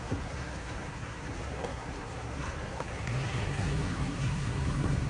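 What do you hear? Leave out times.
Toyota Tacoma pickup's engine running.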